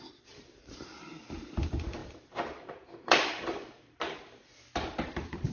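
Sliding closet door handled on its metal top track: a series of knocks and rattles, the loudest a sharp knock about two and a half seconds in.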